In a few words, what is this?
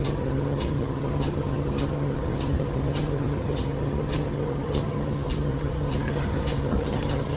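ticking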